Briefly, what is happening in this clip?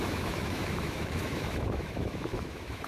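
Monsoon storm at the sea's edge: strong wind gusting over the microphone, mixed with heavy rain and breaking surf.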